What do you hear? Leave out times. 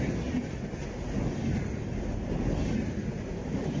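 Indian Railways Antyodaya Express, electric-hauled, passing close by at speed.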